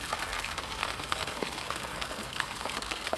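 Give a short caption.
Garden pond fountain splashing steadily: a constant, rain-like patter of falling water.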